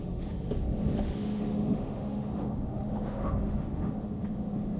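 A boat motor running steadily, a constant low hum, with wind rumbling on the microphone.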